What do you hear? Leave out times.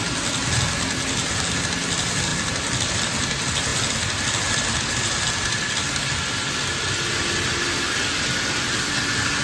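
Model trains running on sectional track: a steady whirring hiss of small wheels and motors, with faint steady tones.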